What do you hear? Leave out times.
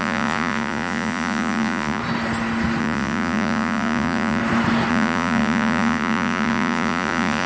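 Truck-mounted hydraulic loader crane at work: the truck's diesel engine and hydraulic pump run with a steady drone while the crane holds and lowers a load.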